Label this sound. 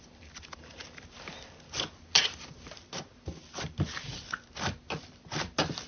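slime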